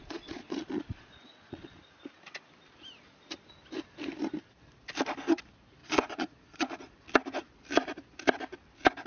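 Large kitchen knife chopping raw goat offal (liver, lungs, heart) into small pieces on a cutting board: irregular knocks of the blade on the board, sparse at first and then quicker and harder about halfway through, stopping abruptly near the end.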